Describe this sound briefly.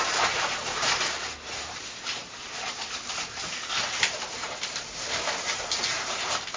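Latex modelling balloons squeaking and rubbing against each other as they are twisted and wrapped together, with many short sharp squeaks scattered throughout.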